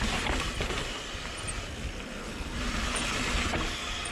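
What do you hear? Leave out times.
Mountain bike descending a rough trail: wind buffeting the action camera's microphone, with the steady clatter and rattle of the bike and tyres over the ground.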